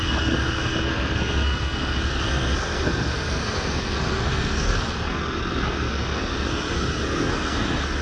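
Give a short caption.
Motorbike engine running steadily at cruising speed, with wind rushing over the mounted camera's microphone.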